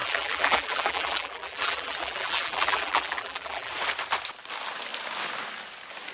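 Sand poured from a bag into the drum of a small concrete mixer: a steady hiss and patter of grains that eases off about four and a half seconds in.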